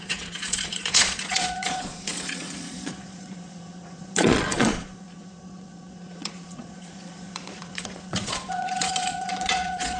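Power window motor in a 1999 Ford Mustang SVT Cobra door, with the door panel off, running in two short runs to lower the glass: briefly about a second in, then for about two and a half seconds near the end. Clicks and two loud knocks about four seconds in come from handling the door.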